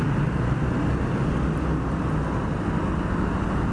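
Suzuki GS 150 motorcycle riding in traffic: the single-cylinder engine's steady hum under a continuous rush of road and wind noise.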